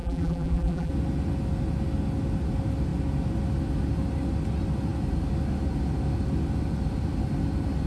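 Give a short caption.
Steady cabin noise inside a Boeing 757-200 airliner climbing after takeoff: a loud, even drone of engines and rushing air with a constant mid-pitched hum running through it.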